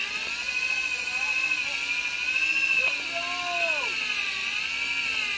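Fishing reel whining steadily under the pull of a hooked yellowfin tuna, its pitch wavering up and down. A short shout of "fish on!" comes about two and a half to three and a half seconds in.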